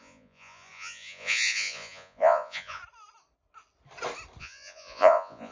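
A beagle barking in several short, loud bursts while a baby laughs between them.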